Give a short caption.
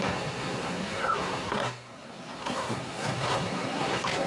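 Green bamboo poles knocking and clattering against each other and on stones as they are handled, with sharp hollow knocks scattered through, over the steady rush of a rocky forest stream.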